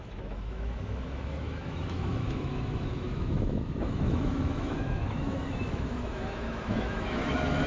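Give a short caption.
Wheel loader's diesel engine working.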